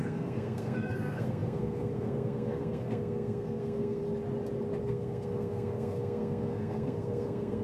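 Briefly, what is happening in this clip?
Kobe Electric Railway electric train running along the line, heard from inside the front car.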